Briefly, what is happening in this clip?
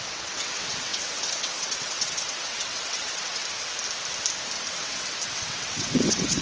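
Heavy rain falling steadily.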